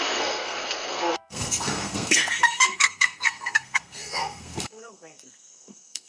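Water rushing and splashing down a wet inflatable water slide, then a child laughing in a quick string of short, loud bursts, followed by faint children's voices.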